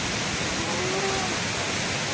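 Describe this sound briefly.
Steady rushing of a cascading waterfall, water pouring down many tiers of rock ledges.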